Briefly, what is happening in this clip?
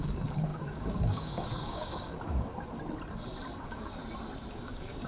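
Scuba diver breathing through a regulator underwater.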